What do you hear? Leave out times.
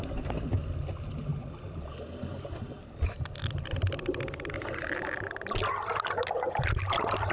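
Muffled underwater noise heard through a GoPro dive housing: steady bubbling and water rush from scuba divers' exhaled air, with a few sharp clicks.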